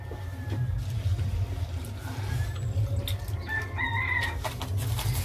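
Chickens calling in the background, with a short pitched call about three and a half seconds in. Water is poured from a steel jug into a steel bowl of chopped cabbage, with splashes and metal clinks, over a steady low rumble.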